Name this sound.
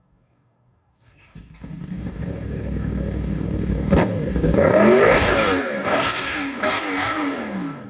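motorcycle engine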